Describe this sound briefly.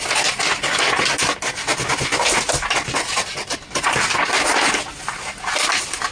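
Scissors cutting through pattern paper in a run of irregular crisp snips, with the paper rustling as it is handled.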